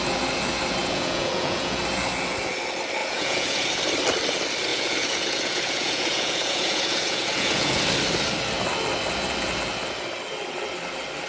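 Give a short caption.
Roomba robot vacuum running: a steady whir of its motor and brushes, with a few sharp knocks along the way.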